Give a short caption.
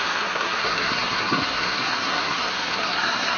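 A vehicle engine idling steadily, with a constant high tone running through it.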